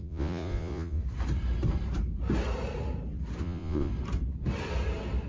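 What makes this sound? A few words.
breathing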